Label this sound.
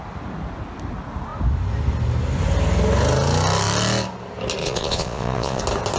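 car exhaust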